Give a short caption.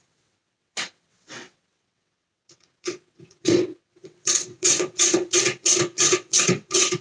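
Scattered light metallic clicks and taps as a Torx screwdriver is handled.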